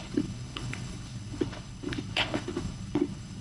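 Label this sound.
chime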